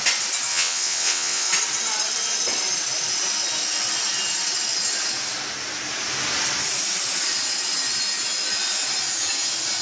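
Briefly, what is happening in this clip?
Stick (manual arc) welding crackling and hissing steadily, with scattered small taps.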